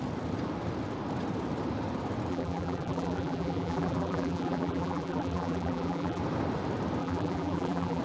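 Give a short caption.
Steady road and engine noise of a car cruising at highway speed, heard from inside the cabin.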